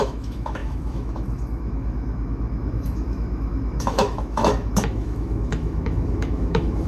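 Slotted spoon knocking and scraping against a stainless steel colander and a plastic mixing bowl as drained potato cubes are scooped into beaten eggs. The loudest cluster of knocks comes about three and a half to four and a half seconds in, over a steady low hum.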